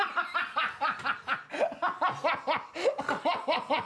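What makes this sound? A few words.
laughter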